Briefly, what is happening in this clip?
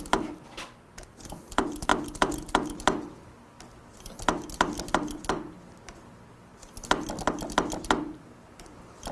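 Front brake lever of a 2005 Suzuki GSX-R750 pumped in quick bursts, clicking and clacking several times per burst.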